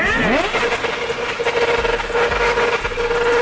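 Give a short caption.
Several sport motorcycle engines revved with the throttle blipped, the pitch sweeping up and down.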